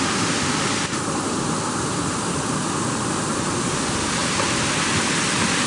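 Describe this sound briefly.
Waterfall water pouring onto rock: a steady, loud rushing noise with no let-up. Its tone changes abruptly a few times.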